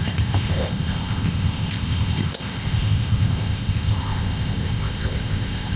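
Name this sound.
insects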